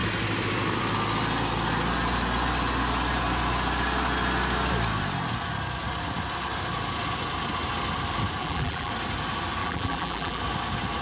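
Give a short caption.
Yanmar 850 tracked rice combine harvester's engine running steadily.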